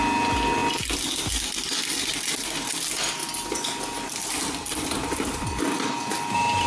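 Twin-shaft shredder running with a steady motor whine, then crunching up a die-cast metal toy car from about half a second in. Dense cracking, snapping and clinking of metal and plastic lasts several seconds. Near the end the steady whine runs on its own again, the blades empty.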